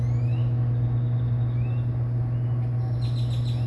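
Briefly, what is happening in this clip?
A rotisserie corn roaster running with a steady low hum, while birds chirp repeatedly over it with short rising calls and ticking trills.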